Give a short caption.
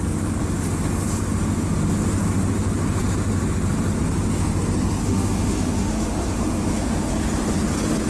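Crop thresher running at steady speed.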